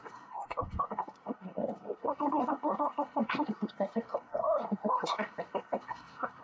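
A flock of chickens clucking: many short, overlapping calls, thinning out for a moment about half a second in, then busy again.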